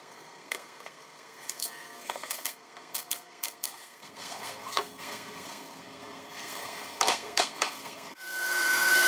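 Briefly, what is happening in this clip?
Pneumatic pin nailer firing into walnut slats: sharp snapping shots in quick runs of several at a time, with pauses between the runs.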